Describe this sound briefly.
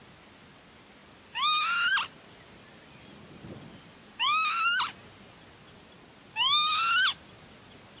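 Northern lapwing calling.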